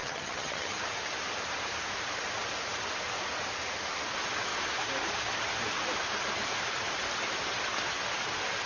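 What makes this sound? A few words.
waterfall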